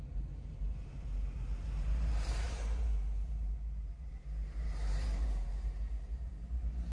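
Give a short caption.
Steady low rumble of a car's engine and tyres heard from inside the cabin while driving.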